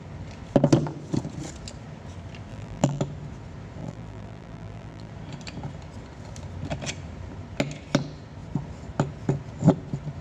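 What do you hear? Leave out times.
Irregular clicks and knocks of metal and plastic as a dismantled electric fan motor, with its housing, shaft and capacitor wires, is handled and worked on, over a steady low background noise.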